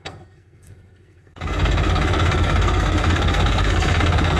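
A few light clicks, then from about a second and a half in a New Holland tractor's diesel engine runs steadily, loud, with a deep rumble.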